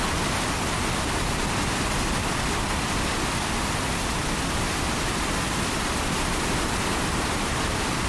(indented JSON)
{
  "title": "laaksum: wäldchen - the city, the country & me: copse",
  "date": "2011-07-02 16:08:00",
  "description": "wind blowing through the trees, voices\nthe city, the country & me: july 2, 2011",
  "latitude": "52.85",
  "longitude": "5.41",
  "altitude": "1",
  "timezone": "Europe/Amsterdam"
}